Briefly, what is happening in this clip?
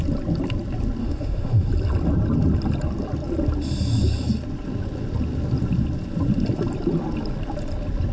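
Underwater sound with a steady low rumble of water moving past the camera.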